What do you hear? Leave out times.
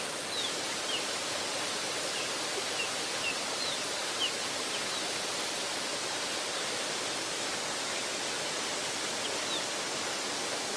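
Water pouring over a small concrete weir and rushing down a shallow stream in a steady rush, with a few faint short high chirps here and there.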